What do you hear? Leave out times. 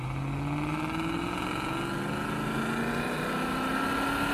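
Rover SD1 Vitesse's 3.5-litre V8 pulling hard, its note climbing with the revs and dropping back at gear changes several times, over wind and tyre noise.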